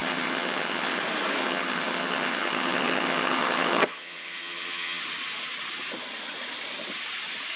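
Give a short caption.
Steady outdoor background hiss with no distinct source.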